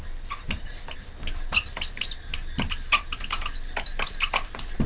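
Marker pen writing on a whiteboard: a quick run of short squeaks and taps, one for each stroke of the letters.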